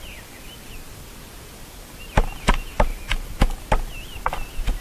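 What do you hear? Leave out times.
Wooden pestle pounding garlic and parsley in a wooden mortar.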